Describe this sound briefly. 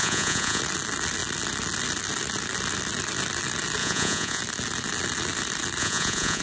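A ground fountain firework spraying sparks with a dense, steady crackling hiss.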